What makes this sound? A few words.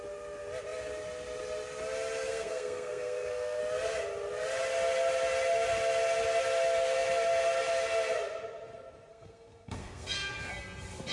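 steam whistle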